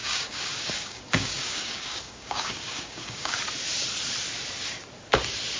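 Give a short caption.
Hands smoothing the plastic cover film back down over a diamond painting canvas: faint rubbing and rustling of film and paper.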